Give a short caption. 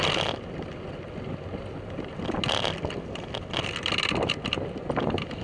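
A bicycle being ridden, heard from a camera mounted on it: wind noise with frequent rattles, clicks and knocks from the frame and fittings over the path.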